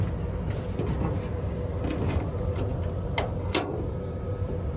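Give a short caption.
A few sharp metallic clicks and taps from a Chevrolet Astro van's sliding-door latch and linkage rods being pushed by hand, over a steady low hum.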